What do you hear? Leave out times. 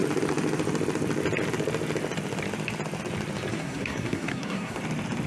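OO scale model freight train running past at close range: a steady rumble of the locomotive and rolling wagons.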